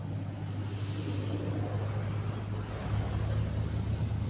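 A motor engine running steadily with a low hum that grows louder, deepening and strengthening about three seconds in.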